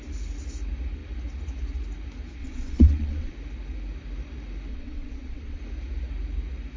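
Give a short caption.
Paper handling on a cutting mat: hands pressing a small number piece onto a paper tag and shifting paper pieces, with faint scattered taps over a steady low rumble.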